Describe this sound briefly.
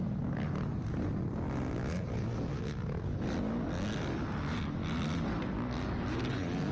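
Dirt bike engine revving up and down under hard throttle as the bike is ridden around a supercross track, heard close up from a camera mounted on the bike.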